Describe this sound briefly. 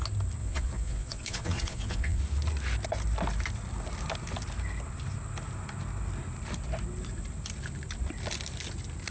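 Irregular light clicks and taps of hand tools and parts being handled, over a faint steady high-pitched whine.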